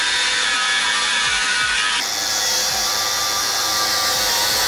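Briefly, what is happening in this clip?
Angle grinder with an abrasive cut-off disc cutting through the steel wall of a compressor air receiver tank, a loud steady grinding screech with the motor at full speed.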